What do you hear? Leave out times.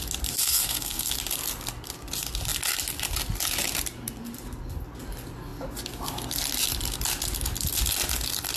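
Trading card pack wrappers crinkling and tearing as packs are ripped open by hand, in two spells of rustling.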